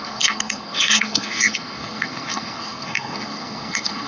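Rolled paper banknote crinkling and rustling as it is slid through a paper money loop on a card: a cluster of small crackles in the first couple of seconds, then a few scattered ticks.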